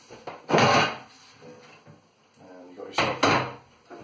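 Plastic clips on a DeWalt DCV582 wet and dry vacuum being unclipped and its motor head lifted off the tank: two loud plastic clacks, about a second in and near the end.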